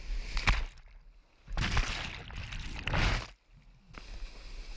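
Whitewater rapids rushing and splashing against a kayak and a head-mounted camera, in three loud surges of spray. The sound drops away briefly after about three and a half seconds, then comes back as a steady rush of water.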